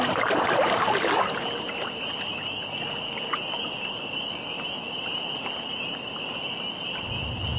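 Water splashing loudly as a person swims in a lake, settling after about a second and a half into gentle lapping and small trickles around her body. A steady high-pitched whine runs throughout.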